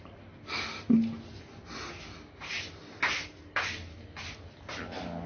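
Several cats eating rice mixed with fish, making a run of short, sharp, irregular chewing and smacking sounds. The first sound, right at the start, is the loudest.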